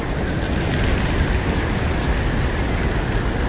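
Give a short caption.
A huge flock of whimbrels calling together, many rippling whistled trills overlapping, over a steady low rushing noise.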